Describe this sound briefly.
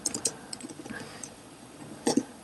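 Computer keyboard keystrokes.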